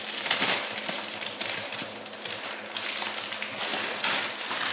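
Plastic pasta packet crinkling and rustling in the hands as it is opened, many irregular crackly ticks over a steady hiss.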